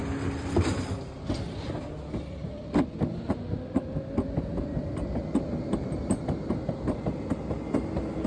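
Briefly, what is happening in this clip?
Automated side-loader garbage truck running close by, its diesel engine rumbling as it moves alongside the curb.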